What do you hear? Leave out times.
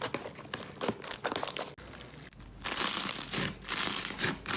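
Hands pressing, squeezing and pulling slime, giving dense crackling, crinkling and squishing sounds.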